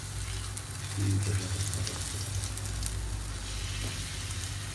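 Semolina batter sizzling in hot oil in a non-stick frying pan, with fine crackles, while a steel ladle spreads it around.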